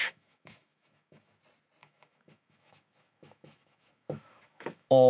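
Marker pen writing on a whiteboard: faint, short strokes at irregular intervals.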